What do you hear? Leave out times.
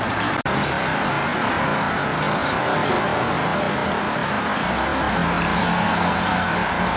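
House martins giving a few short, high chirps over a steady background rumble with a low hum.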